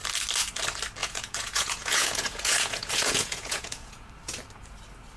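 Foil wrapper of a trading-card pack crinkling and tearing as it is opened by hand: a quick run of sharp crackles that dies down about four seconds in to faint rustling.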